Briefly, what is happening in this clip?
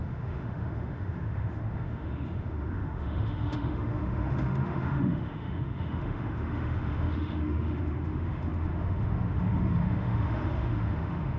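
Steady low background hum and rumble, with a few faint, brief high tones.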